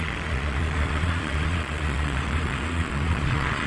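Diesel engines of heavy earthmoving machinery, an excavator and a dump truck, running steadily as a low, even drone.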